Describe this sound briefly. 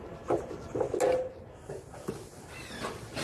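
Vinyl siding panel being handled by hand after a saw cut: a string of light plastic knocks and clacks as the cut piece is pulled apart and moved.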